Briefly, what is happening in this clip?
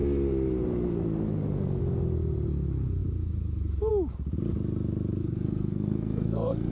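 Bajaj Pulsar 200NS single-cylinder engine running through an Akrapovic exhaust with its muffler removed, very loud. It revs up and falls back several times as the bike accelerates and shifts on the move.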